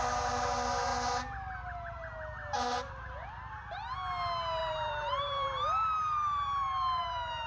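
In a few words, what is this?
siren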